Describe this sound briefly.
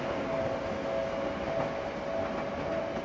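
Seibu 20000 series electric train pulling away and accelerating: a motor whine rising in pitch over the rumble and clatter of wheels on the rails. It swells as the cars pass.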